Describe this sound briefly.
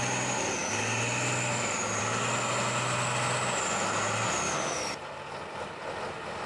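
Heavy trial trucks' engines labouring and revving as the trucks crawl up steep dirt slopes.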